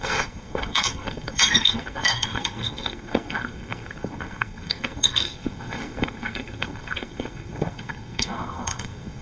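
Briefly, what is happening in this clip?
Metal spoon clinking and scraping against a porcelain plate as fried rice is scooped up, with chewing between scoops. A few sharp clinks stand out from the softer clicks.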